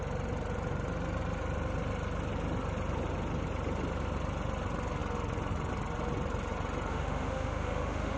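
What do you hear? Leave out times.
New Holland 3600-2 tractor's diesel engine running steadily under load, with small rises and dips in engine speed, as the stuck tractor's rear wheels spin in deep mud.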